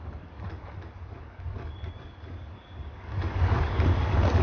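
Metal trolley rolling over paving: a low rumble with rattling and a few clicks, growing much louder about three and a half seconds in.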